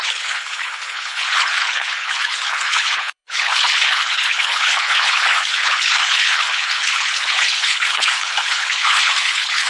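Water splashing and sloshing, a steady hiss of water dotted with many small splashes; the sound drops out for a moment about three and a half seconds in.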